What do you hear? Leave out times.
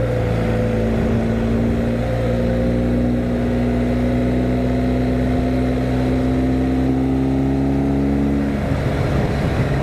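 BMW R1250GS Adventure's boxer-twin engine running under way, its note rising and falling with the throttle, heard over wind and road noise.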